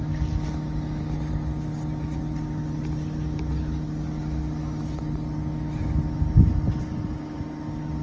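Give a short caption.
Steady machine hum made of several fixed tones.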